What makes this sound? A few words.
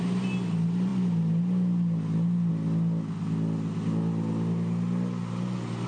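truck engine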